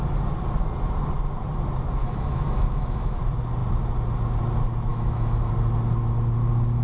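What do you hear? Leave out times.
Peugeot 205's 2.0-litre turbo engine pulling on the road, heard from inside the open-top cabin, with wind and road noise underneath.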